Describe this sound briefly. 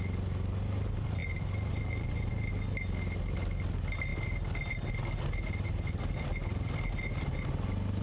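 Off-road vehicle's engine running while driving a rough trail.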